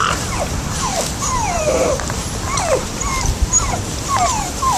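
Eight-week-old bullmastiff puppies whining faintly in play: a string of short whines that slide down in pitch, about two a second.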